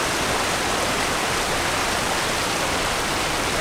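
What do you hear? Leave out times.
Steady rush of fast-flowing mountain creek water.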